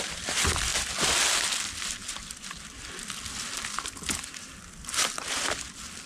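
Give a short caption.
Footsteps shuffling and crunching through dry leaf litter: irregular rustles and crackles, with a few louder crunches scattered through.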